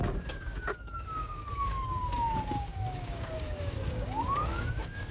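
Police car siren wailing, heard from inside the patrol car during a pursuit: one long, slow fall in pitch, then a quick rise back up near the end. A steady low engine and road rumble runs underneath.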